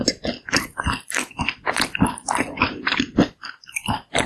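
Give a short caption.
Close-miked chewing and biting of a Pig Bar ice cream bar, its pink crumb coating crunching in dense, irregular crackles.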